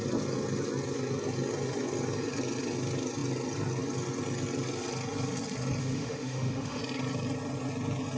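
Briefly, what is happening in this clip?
Engine of a small outrigger passenger boat running steadily under way, a constant drone.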